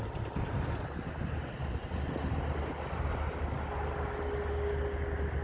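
Diesel tractor-trailer engine and tyre noise as a semi-truck drives past, with a steady low rumble and a faint steady whine late on; the sound cuts off abruptly near the end.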